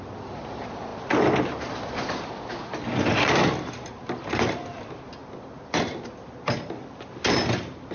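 Clunks, knocks and scrapes of a metal grille gate and boards being handled and set down in a shed doorway: a sharp knock about a second in, a longer scraping clatter a couple of seconds later, then several short clunks.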